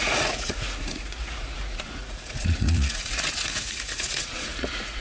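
Clear plastic sandwich wrapping crinkling and crackling in short, irregular rustles as a sandwich is unwrapped and handled.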